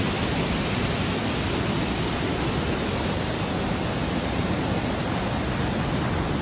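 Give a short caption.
Waterfall and rocky mountain stream rushing steadily, as one even roar of falling water.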